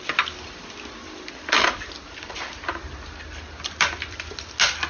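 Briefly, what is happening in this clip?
Eating at a table: scattered light clicks and taps of plastic plates and small sauce bowls as fried chicken is picked up and dipped, with faint chewing.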